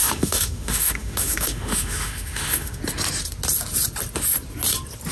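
Thick cardboard photocards handled and shuffled into a stack: faint, scattered soft clicks and brushing of card against card.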